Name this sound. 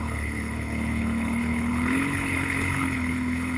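ATV engine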